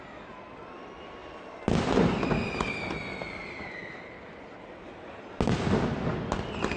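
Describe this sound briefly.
Mascletà firecrackers going off.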